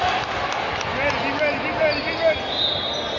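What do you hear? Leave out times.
Indoor basketball game sound: a basketball bouncing on the hardwood court, several short high-pitched sneaker squeaks, and a steady babble of players' and spectators' voices echoing in a large gym.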